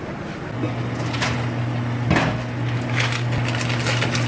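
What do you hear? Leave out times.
A house cat meowing a few short, rising times over a steady low hum, with the crackle of instant-noodle packets being handled.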